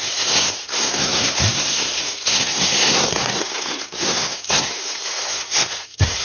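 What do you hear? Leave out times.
A clear plastic filter bag of mushroom substrate crinkling and rustling as it is folded over and pressed by hand. The crinkling is irregular, with short pauses.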